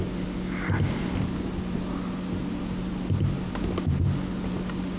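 A few computer mouse clicks, one about a second in and a small cluster around three to four seconds in, over a steady low hum.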